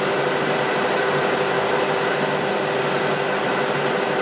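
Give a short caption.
Metal lathe running with a steady hum and whine of several constant tones.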